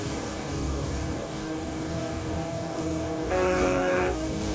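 A ship's horn sounds one short blast, under a second long, about three and a half seconds in, over a steady background.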